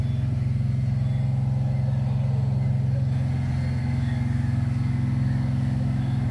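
Fishing boat's engine running steadily aboard, a constant low drone with no change in pitch.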